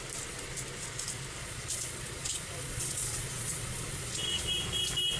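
Steady low hum of passing traffic, with a few sharp clicks and a short bright rattle near the end.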